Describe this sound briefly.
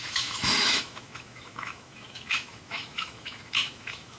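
A person chewing a mouthful of food.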